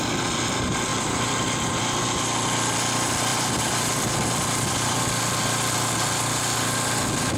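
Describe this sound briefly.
Steady engine and road noise of a moving vehicle, with a constant hum running underneath.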